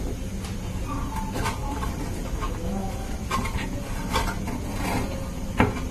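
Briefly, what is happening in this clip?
A handful of faint, scattered clicks and taps as a small step-up converter circuit board and its wires are pressed by hand into the metal housing of an LED floodlight.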